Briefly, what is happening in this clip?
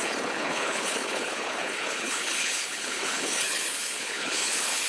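A Union Pacific rock train's freight cars rumble past over a grade crossing, wheels clattering on the rails.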